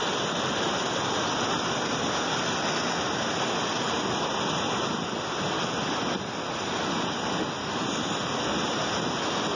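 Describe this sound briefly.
Ocean surf breaking on and washing over the rocks of a stone breakwater: a steady rush of whitewater.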